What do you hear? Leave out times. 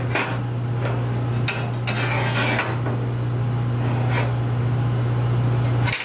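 Metal clinking and scraping as a freshly plasma-cut part of quarter-inch steel plate is gripped with locking pliers and worked loose from the plate and the cutting table's slats, with irregular sharp clinks.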